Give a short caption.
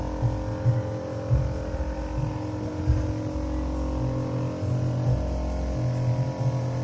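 Steady hum of a small portable air compressor running, with irregular low rumbling buffets on the microphone.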